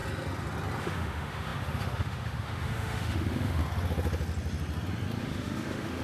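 Street traffic with motorbike engines running close by; an engine's pitch rises and falls partway through and climbs again near the end as it revs.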